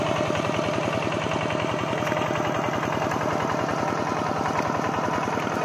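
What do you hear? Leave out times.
Two-wheel hand tractor's engine running steadily with an even chugging pulse.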